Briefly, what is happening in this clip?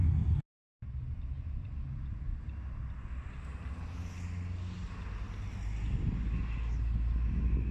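Trams passing close by on a street track.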